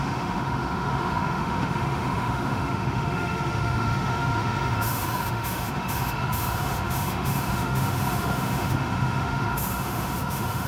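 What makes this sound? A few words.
air compressor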